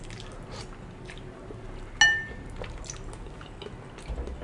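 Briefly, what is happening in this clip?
Metal spoon and fork clinking and scraping against ceramic dishes while eating, in scattered sharp clinks, a few ringing briefly.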